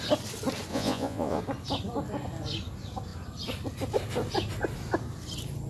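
Chickens clucking, with a run of short, clicky calls and scattered brief high calls over a low steady background hum.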